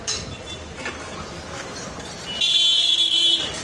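A high-pitched horn blares for about a second, starting about two and a half seconds in, over a steady street background. A single sharp knock comes about a third of a second in.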